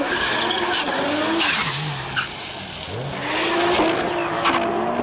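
Toyota Supra drag car doing a burnout: the engine is held at high revs with the rear tyres spinning and squealing. About two seconds in the revs drop sharply, then climb again as the car pulls forward.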